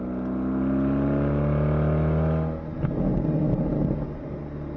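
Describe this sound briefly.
BMW Alpina B8 Gran Coupe's twin-turbo V8 pulling hard under acceleration.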